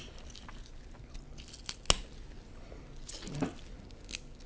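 Boiled crawfish shell cracking and snapping as it is broken apart and peeled by hand: a scattered series of sharp cracks and clicks, with one loud snap about two seconds in.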